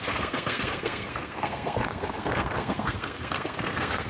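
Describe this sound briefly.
Train in motion, heard from aboard: a steady rushing noise of wheels and air, with frequent irregular clicks and clatters from the wheels on the track.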